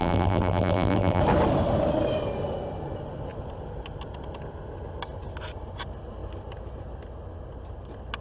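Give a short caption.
CSX double-stack intermodal train's container well cars rolling past close by.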